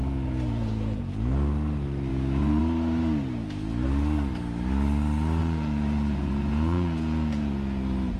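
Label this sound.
UTV engine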